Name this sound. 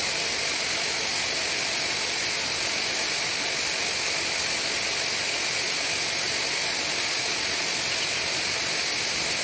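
chicks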